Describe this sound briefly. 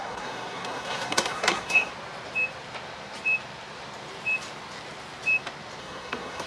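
Gas pump beeping five short times at one pitch.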